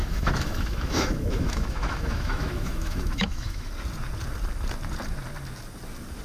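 Wind buffeting a handlebar-mounted action camera's microphone as a mountain bike descends a dirt singletrack, with tyre noise on dirt and rattles and knocks from the bike over rough ground. A sharp knock about three seconds in.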